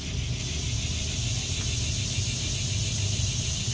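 Steady outdoor background noise: a constant low rumble under a high, even hiss, with no distinct events.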